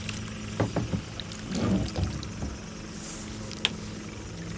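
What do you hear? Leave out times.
A plastic kayak being handled: hollow bumps and knocks from the paddle against the hull.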